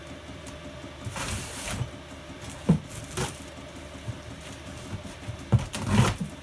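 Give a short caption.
Cardboard box being opened by hand: packing tape cut and pulled, cardboard flaps rustling and scraping in irregular bursts, with a few sharp knocks.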